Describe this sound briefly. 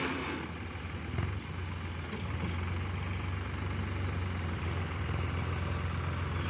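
Eicher 5660 tractor's diesel engine running at raised revs while its hydraulics lift a loaded tipping trailer.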